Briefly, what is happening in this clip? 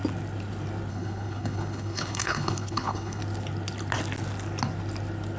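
Grainy jelly slime being stirred and folded with a plastic spatula in a glass bowl: soft wet squishing.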